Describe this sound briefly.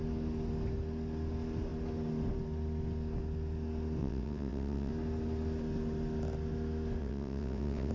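Motorboat engine running steadily at an even pitch.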